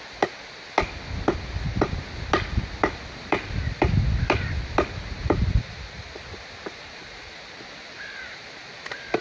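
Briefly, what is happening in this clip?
A hammer striking the top of a cut olive branch, driving it into the soil as a stake.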